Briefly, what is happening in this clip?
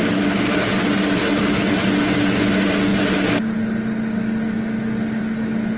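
Computer cooling fans in a noise test: the radiator fans of an ASUS ROG Strix LC 360 RGB liquid cooler running at full speed, a loud, steady rush of air with a low hum.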